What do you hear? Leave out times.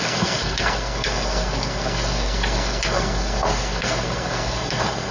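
Ground beef and sliced Vienna sausage sizzling in a nonstick wok, stirred with a wooden spatula that scrapes the pan and gives scattered light clicks.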